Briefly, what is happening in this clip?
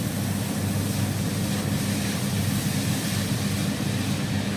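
Fried rice being stir-fried in a nonstick wok on an induction cooktop, under a steady hum and hiss like a running fan.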